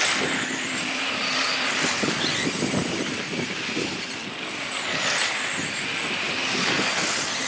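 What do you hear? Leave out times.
Electric radio-controlled race trucks with 13.5-turn brushless motors running laps, their high motor whine rising and falling in pitch again and again as trucks pass.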